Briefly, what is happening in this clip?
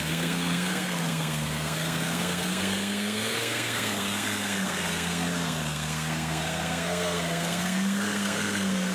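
Land Rover Discovery 2 engine labouring at low speed up a rutted hill, its revs rising and falling again and again as the wheels drop into holes and lose and regain grip, with no centre diff lock so the traction control is doing the work.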